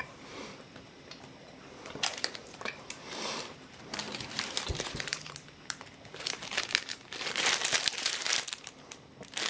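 Clear cellophane candy wrapping crinkling as it is handled and opened by hand, starting about two seconds in, in irregular bursts that are loudest near the end.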